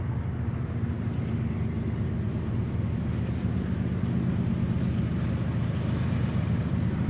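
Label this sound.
diesel locomotive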